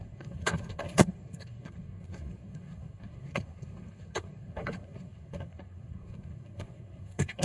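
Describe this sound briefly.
Irregular clicks, taps and metallic clinks of hands and tools working copper conductors into a steel electrical sub-panel box and its terminal bars, over a low steady hum.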